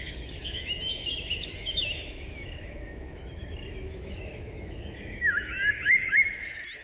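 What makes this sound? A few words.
bird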